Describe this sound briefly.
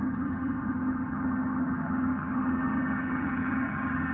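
Gong bath: a played gong sustaining a dense wash of many overlapping ringing tones, no single strike standing out, swelling and easing gently.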